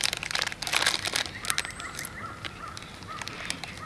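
A small clear plastic bag of mounting hardware crinkles as it is handled. A bird calls faintly in the background, in a quick run of short repeated chirps through the second half.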